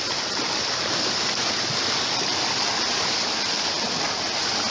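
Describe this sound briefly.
Small waves lapping and washing over shoreline rocks, a steady rushing of water, with a steady high hiss over it.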